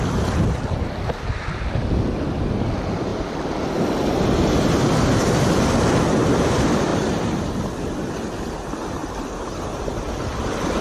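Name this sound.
ocean waves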